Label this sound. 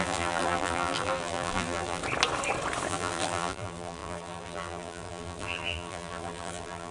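simmering pot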